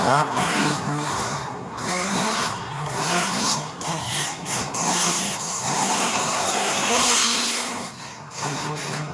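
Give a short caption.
Radio-controlled 2WD off-road buggies racing past, their electric motors whining in pitch that rises and falls as they accelerate and brake, louder and softer as they pass by.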